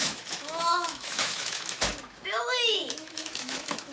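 Two short rising-and-falling exclamations from a child's voice, with sharp clicks and knocks as a gift box of plastic toys is handled.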